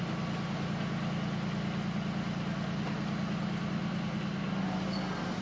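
Heavy diesel engine of a military armoured vehicle idling steadily, a low even drone whose pitch shifts slightly about four and a half seconds in.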